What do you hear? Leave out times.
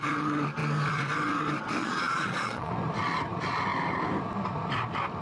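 Wood lathe spinning a square wooden blank while a turning gouge cuts it down into a cylinder.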